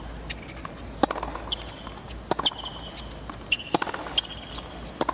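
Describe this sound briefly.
Tennis rallies on a hard court: sharp racket strikes on the ball and bounces, with shoe squeaks and players' grunts.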